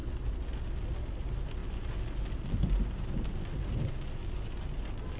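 Steady wet street noise: a hiss from rain and tyres on a wet road over a low rumble of traffic, swelling briefly about three seconds in as a car goes by.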